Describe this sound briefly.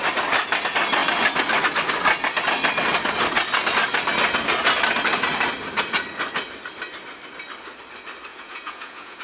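Freight train covered hopper cars rolling past close by, the wheels rumbling and clicking sharply over the rail joints.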